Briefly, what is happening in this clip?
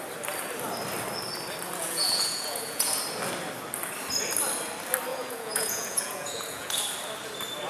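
Table tennis balls clicking off bats and tables: many short, high pings scattered throughout from rallies around the hall, over a steady murmur of voices.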